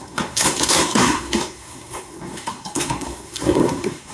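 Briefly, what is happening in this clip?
Irregular clicks, knocks and rustling of things being handled in a small enclosed space.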